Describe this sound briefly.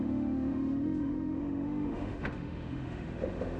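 Dirt bike engine running under steady throttle on a trail ride.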